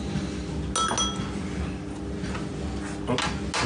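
Metal spoons clinking against a sauce bowl and a metal baking tray while tomato sauce is spread onto pitta breads. There is a short ringing clink about a second in, then several more clinks near the end, the loudest just before it ends.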